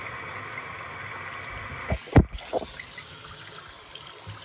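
Water running from a bathroom sink tap, a steady trickling rush. A little over two seconds in come a few dull thumps in quick succession, the middle one the loudest.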